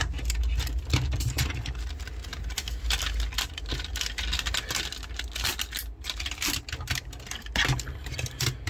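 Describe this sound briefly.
Plastic parts of a Tobot transforming robot toy clicking and snapping irregularly as they are folded, turned and locked into place by hand.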